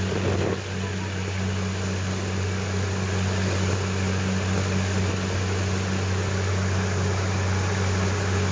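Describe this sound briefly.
Small passenger ferry's engine running steadily at cruising speed, a constant low hum, over the rushing noise of its churning wake and the wind.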